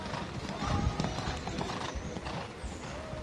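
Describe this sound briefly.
Hoofbeats of a show-jumping horse cantering on a sand arena, with faint voices in the background.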